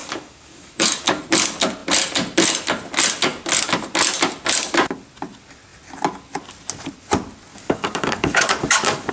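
Ratchet clicking in several runs of quick clicks with short breaks, backing out the screws and bolt that hold a piece above the radiator.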